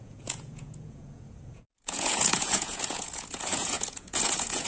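Polythene packaging crinkling and rustling as it is handled and pulled open. It starts loudly about two seconds in, after a faint stretch with a single click.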